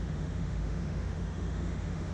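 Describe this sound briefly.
Rushing white water of an artificial standing surf wave, a loud steady roar close to the microphone with a steady low hum underneath.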